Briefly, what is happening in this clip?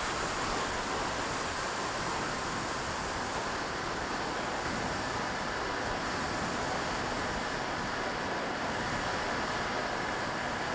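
Steady rush of wind and propeller noise from a camera riding on a flying radio-controlled model airplane, with a faint steady whine running under it.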